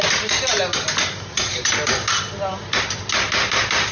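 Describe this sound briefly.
Metal spatulas rapidly chopping and scraping ice cream mixed with Oreo cookies on a steel cold plate.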